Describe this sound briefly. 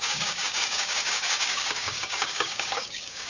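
Hand wire brush scrubbing rust off a steel cleaver blade in fast back-and-forth strokes.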